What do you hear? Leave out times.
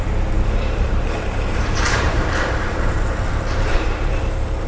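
Oxy-fuel gas welding torch flame burning with a steady hiss as it welds up a crack in a motorcycle crankcase.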